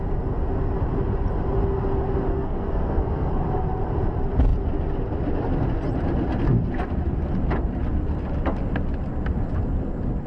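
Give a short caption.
Steady road and engine rumble of a vehicle driving at highway speed, picked up by the dashcam.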